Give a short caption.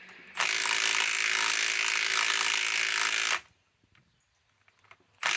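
Milwaukee M12 Fuel Stubby Gen 1 3/8-inch impact wrench driving a lag screw into a log.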